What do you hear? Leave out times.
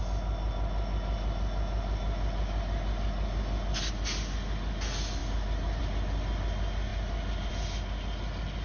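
Diesel locomotive engine sound with a steady low hum.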